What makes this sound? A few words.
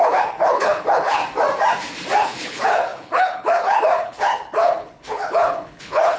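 dog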